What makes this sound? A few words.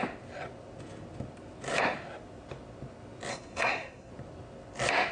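knife chopping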